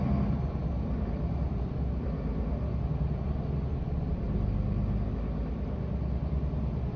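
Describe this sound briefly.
Solaris Urbino III city bus running, heard from inside the passenger cabin: a steady low engine drone whose pitch rises and falls in places.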